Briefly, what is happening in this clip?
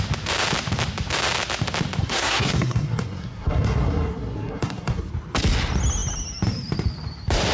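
Fireworks bursting and crackling in quick succession.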